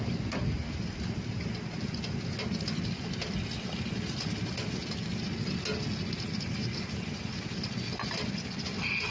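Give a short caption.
Wood-burning tent stove with a cooking pot on it.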